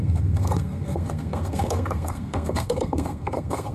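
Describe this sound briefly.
Irregular clicks and scrapes of a screwdriver tip picking grime out of the plastic outlet of a washing machine drain valve.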